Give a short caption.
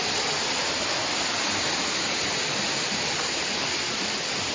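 Uduwaka (Dunumala) waterfall, about 45 metres high: a steady rush of water falling onto rock.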